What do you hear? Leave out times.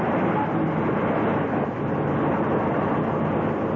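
Armoured vehicle's engine running under way, heard from on top of the hull among the riders: a loud, steady rumble and rush of travel noise.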